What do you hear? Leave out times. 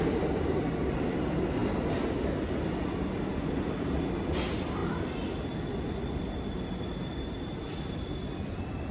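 New York City subway train running on the express track, a heavy steady rumble that slowly eases off.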